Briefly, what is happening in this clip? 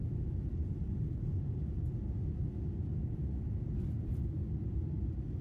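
Jet airliner cabin noise during takeoff: a loud, steady low rumble of the engines at takeoff power as the aircraft rolls down the runway, lifts off and climbs.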